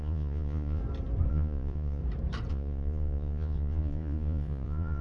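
Steady low rumble of a moving passenger train, heard from inside the carriage, with a couple of short clicks about two and a half seconds in.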